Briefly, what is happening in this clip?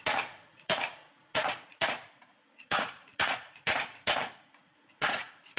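Hammer blows on a galvanized iron sheet laid over a wooden board, folding its edge down.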